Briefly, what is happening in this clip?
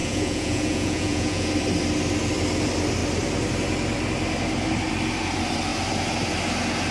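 Great Sanjay wide belt sanding machine running.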